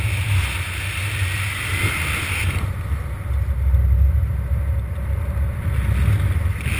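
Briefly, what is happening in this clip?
Wind rushing over the helmet camera's microphone during descent under an open parachute canopy: a steady low rumble.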